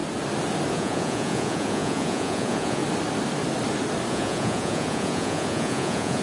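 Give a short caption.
Jagran Nallah, a swollen mountain river running high with rain and snowmelt, rushing over rocks in a steady, unbroken roar of water.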